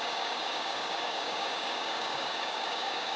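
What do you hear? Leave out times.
Steady engine-like running of radio-controlled model machinery.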